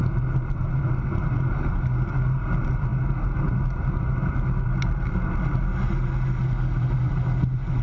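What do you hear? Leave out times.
Wind rushing over a bicycle-mounted camera's microphone at about 20 to 25 mph, with road and tyre noise from the racing bike; a steady, loud low rumble.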